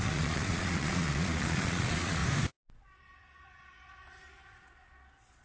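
Tank wagons of a freight train rolling past close by, a loud steady rumble and rattle of wheels on rail. After a cut about two and a half seconds in, a distant approaching train sounds one long steady horn blast that fades toward the end.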